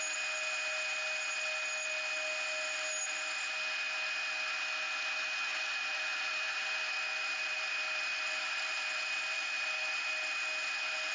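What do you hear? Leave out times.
CNC router's 0.75 kW spindle running with a steady high whine over a hiss while a 2 mm end mill cuts aluminium angle.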